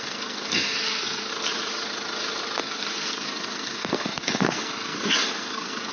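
Steady hum of car engines idling while waiting at the closed barriers. A quick run of sharp clicks comes about three and a half to four and a half seconds in.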